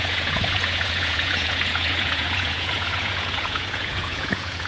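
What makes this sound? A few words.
waterfall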